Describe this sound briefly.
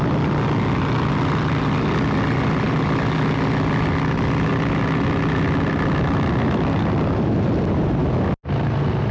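Harley-Davidson V-twin motorcycle engine running steadily on the road.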